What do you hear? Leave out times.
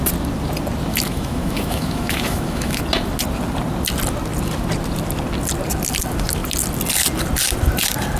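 Close-miked eating: crisp crunchy bites and chewing come in clusters.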